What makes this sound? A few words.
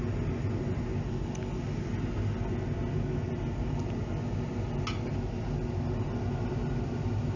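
vacuum pump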